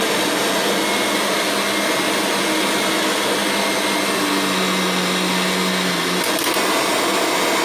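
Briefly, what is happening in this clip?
Kirby Ultimate G Diamond Edition upright vacuum running steadily on carpet, its motor and brush roll giving a loud, even hum.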